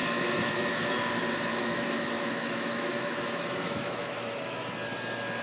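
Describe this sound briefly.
Outdoor condensing unit of a central air conditioner running: a steady whir from the condenser fan with the compressor's hum and several steady tones under it. A few short knocks sound over it.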